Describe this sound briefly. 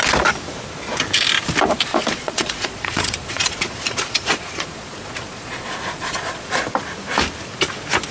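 Folding camp table's metal frame and fabric panels being unfolded and set in place: a run of irregular clicks, knocks and rattles.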